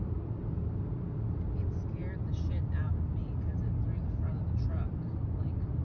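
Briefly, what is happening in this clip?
Steady low rumble of a car driving through a road tunnel, heard from inside the cabin: tyre and engine noise at a constant cruising speed.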